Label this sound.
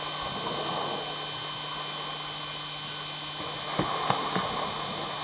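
water splashing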